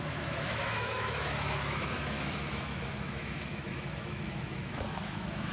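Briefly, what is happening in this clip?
Road traffic.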